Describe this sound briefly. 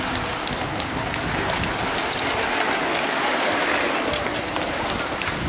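A large group of mountain bikes rolling past on asphalt.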